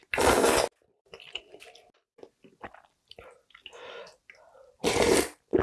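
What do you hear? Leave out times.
A person eating seafood ramyeon close to the microphone.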